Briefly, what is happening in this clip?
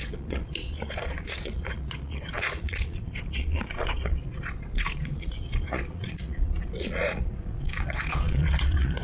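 Close-miked chewing and wet mouth sounds of a person eating spaghetti in a creamy sauce, with many sharp little clicks throughout.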